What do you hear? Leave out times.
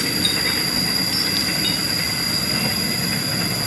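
Steady high-pitched insect drone, several held tones, over a low even rumble that neither rises nor falls.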